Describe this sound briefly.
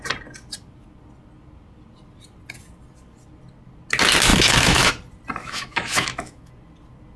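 Tarot cards being shuffled and handled.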